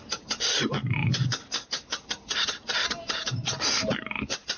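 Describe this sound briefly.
Human beatboxing.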